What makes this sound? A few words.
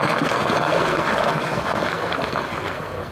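stream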